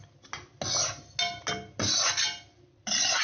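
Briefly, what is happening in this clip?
Metal spatula scraping roasted wheat flour out of a kadhai, about six separate scraping strokes with a few sharp clinks of metal on the pan.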